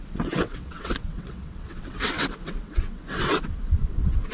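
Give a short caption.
Paracord being pulled, wrapped and cinched around a foam pad strapped to a fabric backpack: irregular scraping, rustling and small clicks of cord and material being handled.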